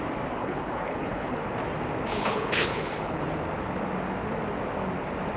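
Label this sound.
machinery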